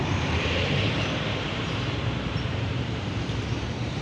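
Road traffic: a pickup truck drives past close by, its tyre and engine noise strongest in the first second or two, over a steady low engine hum.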